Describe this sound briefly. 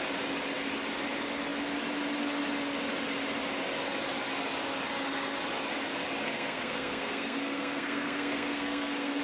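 Hoover Power Scrub Elite carpet cleaner running on a hard floor: a steady motor whir with a hum that wavers slightly in pitch.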